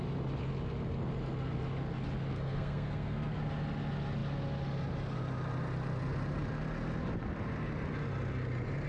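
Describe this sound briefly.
ATV engine running at a steady cruising speed, a constant low drone, heard from the quad the camera rides on.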